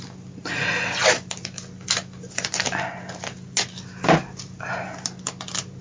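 Blue painter's tape pulled off its roll and torn: a short rip about half a second in, followed by small clicks and taps of handling, with one sharper knock a little past the middle.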